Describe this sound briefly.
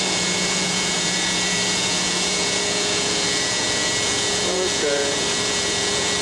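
Brausse PE 102-50 die cutter running: a steady mechanical hum with a few constant tones that does not change.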